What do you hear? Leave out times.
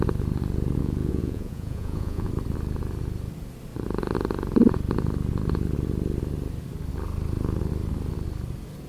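A domestic cat purring, slowed down.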